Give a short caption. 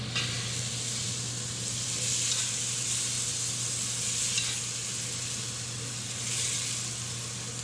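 Chunks of squash, zucchini and eggplant sizzling in hot oil in an enamelled cast-iron Dutch oven as they are added and stirred with a spatula.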